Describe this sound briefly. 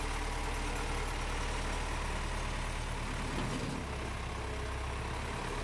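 Zetor 7011 tractor's four-cylinder diesel engine running steadily.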